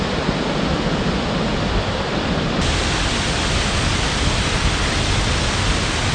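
Steady rushing of a mountain waterfall cascading over rocks, a constant even hiss that turns a little brighter about two and a half seconds in.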